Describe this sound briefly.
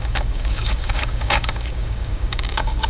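Phillips screwdriver unscrewing the small screws along the top edge of a laptop's bottom cover: scattered light clicks and ticks.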